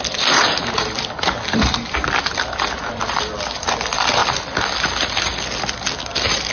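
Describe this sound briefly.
Trading-card packaging being torn open and crinkled by hand.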